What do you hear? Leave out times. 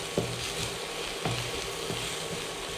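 Onion and tomato masala sizzling in a nonstick frying pan while a spatula stirs and scrapes through it, with a few sharp clicks of the spatula against the pan. The tomatoes are cooking down into the masala.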